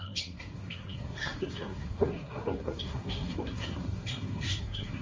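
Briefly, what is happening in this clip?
Aviary of small finches and budgies chirping.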